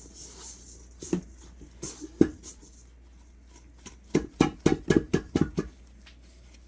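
Gloved hands squeezing and crumbling butter-and-flour crumble dough in a metal mixing bowl: soft squishing and rubbing with scattered clicks and taps, including a quick run of them about four seconds in.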